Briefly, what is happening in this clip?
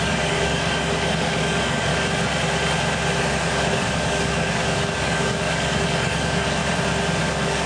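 Tractor engine running at a steady, unchanging speed while plowing snow, heard close up from the driver's seat as a constant drone.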